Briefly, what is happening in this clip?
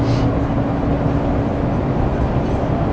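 Inside a Volvo 8900 bus (B8RLE chassis) cruising at motorway speed: the steady drone of its eight-litre six-cylinder diesel engine mixed with tyre and road noise.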